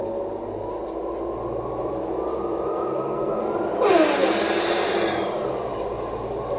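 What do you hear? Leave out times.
Inside a LiAZ 5292.67 city bus.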